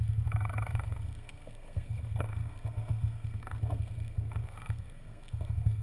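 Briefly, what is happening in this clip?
Small skiff on the water.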